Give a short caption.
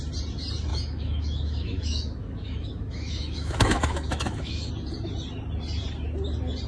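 Pigeons in a loft.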